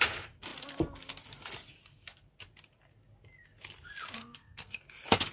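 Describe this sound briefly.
A plastic kit sprue being put down and a clear plastic parts bag being handled.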